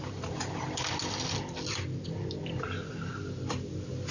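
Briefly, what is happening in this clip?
Light scattered clicks and ticks of steel tweezers working on a plastic scale model kit as a masking-tape cover is picked off the cockpit opening, over a faint steady low hum.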